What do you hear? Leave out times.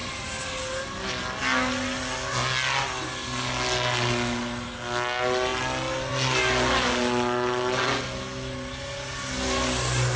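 JR Forza 450 radio-controlled helicopter flying, its rotor and motor drone rising and falling in pitch and loudness as it swoops back and forth through repeated passes.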